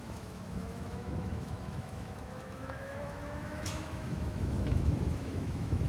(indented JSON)
{
  "title": "Srem, Zwirowa Raod - plastic flaps",
  "date": "2014-04-20 15:16:00",
  "description": "recorded in front of a construction site of an apartment building, which is still in raw state. windows already fitted yet still covered in plastic wrap. the plastic is teared up and pieces of wrap flutter in the strong wind. the fence of the construction site rattles in the wind. speeding motor bike roars over the city.",
  "latitude": "52.09",
  "longitude": "17.00",
  "altitude": "80",
  "timezone": "Europe/Warsaw"
}